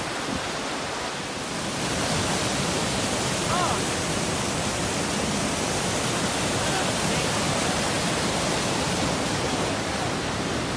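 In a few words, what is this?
creek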